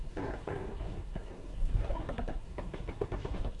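Light scratching and rustling from fingers and thread as craft fur is spread over a lure head and wrapped down with tying thread in a vise: a run of small quick clicks and rustles.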